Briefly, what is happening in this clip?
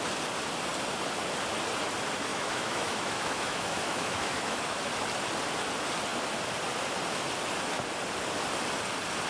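Whitewater rapids of an artificial canoe slalom channel rushing steadily, a dense, unbroken wash of water noise.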